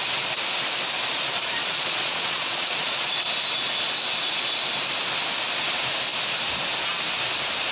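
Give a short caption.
Heavy rain falling steadily, an even hiss with a couple of faint knocks along the way.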